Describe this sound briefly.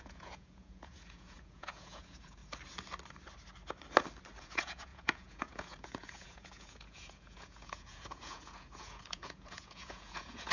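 Unboxing noise from a cardboard box and a clear plastic bag. There are sparse taps and clicks as the box is handled and its flap is opened.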